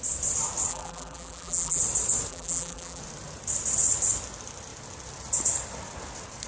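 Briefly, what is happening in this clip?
Insects chirping.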